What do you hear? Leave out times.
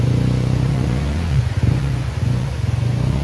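Waterfall cascade rushing as a steady hiss.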